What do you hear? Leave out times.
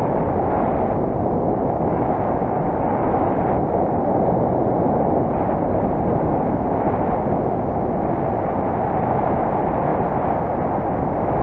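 Wind from the flight airflow buffeting the microphone of a harness-mounted camera on a paraglider: a steady, loud rushing noise with no breaks.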